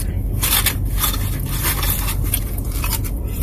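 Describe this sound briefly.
Close-up eating sounds: saltine crackers topped with chicken salad crunching and being chewed, with scattered crinkles and scrapes of cellophane cracker packets and a plastic takeout tray. A steady low hum sits underneath inside the car cabin.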